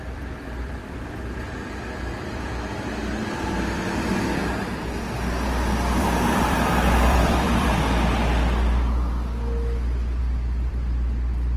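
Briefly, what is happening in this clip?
Street traffic.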